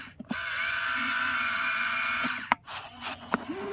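Electric motors of a Huina remote-control excavator whining as the arm digs and lifts a bucketful of dirt. The whine stops briefly twice, with a few sharp clicks about two and a half seconds in, and a lower whine that wavers in pitch starts near the end.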